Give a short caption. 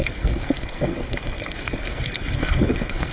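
Underwater sound picked up by a submerged camera: a steady low rumble of moving water, with sharp clicks and crackles scattered throughout.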